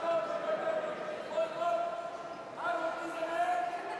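Several raised voices calling out and shouting in a large echoing sports hall, with long, drawn-out pitched calls overlapping one another.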